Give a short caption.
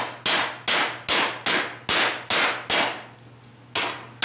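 Hammer blows on a circular 18-gauge brass sheet resting on a wooden stump, sinking a small dome into the centre of the disc.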